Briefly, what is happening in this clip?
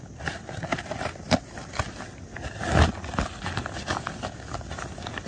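Irregular rustling of a nylon drawstring stuff sack and small clicks as a compact camping gas stove is worked out of it by hand.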